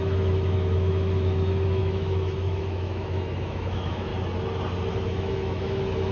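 Tractor engine running steadily, heard from inside the cab while pulling a planter through the field: a deep drone with a steady whine over it.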